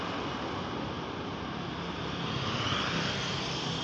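Roadside traffic noise: a steady rush of engine and tyre sound from a bus pulling away and approaching motorcycles and cars.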